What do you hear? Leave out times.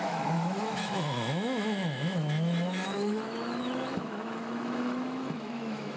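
Peugeot 207 S2000 rally car's naturally aspirated two-litre four-cylinder engine revving hard on a mountain stage: the pitch climbs and drops again and again through gear changes as the car approaches.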